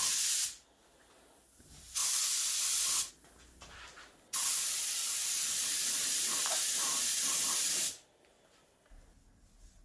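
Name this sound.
spray gun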